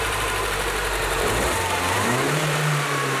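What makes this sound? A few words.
car engine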